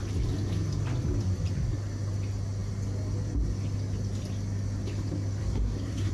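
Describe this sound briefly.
Kitchen tap running into a stainless steel sink while a plastic cutting board is rinsed and scrubbed under the water. Three sharp knocks stand out as the board is handled against the sink.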